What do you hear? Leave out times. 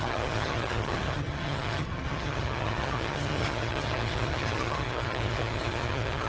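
Freightliner bogie hopper wagons of a long freight train rolling steadily past, wheels clattering over the rail joints in a continuous clickety-clack.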